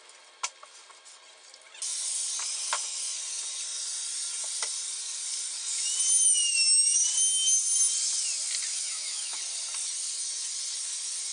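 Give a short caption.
Workshop hand work on a cabinet box: a run of short rubbing and scraping strokes.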